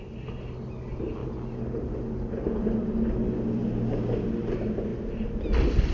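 Hooked alligator gar thrashing at the surface in the shallows: a sudden loud splashing about five and a half seconds in that lasts about two seconds, over a steady low drone.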